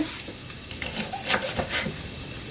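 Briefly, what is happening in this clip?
Kitchen knife chopping green asparagus into small pieces on a wooden cutting board.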